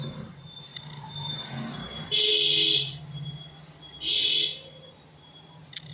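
Two honks of a vehicle horn, the first lasting under a second about two and a half seconds in, the second shorter about four seconds in, over a steady low hum.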